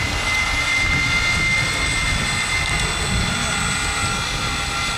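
Ben Buckle Mini Super RC model plane flying overhead, its motor running steadily with a high tone over a low wind rumble on the microphone. The motor is a little noisy, which the flyer puts down to worn bearings that need replacing.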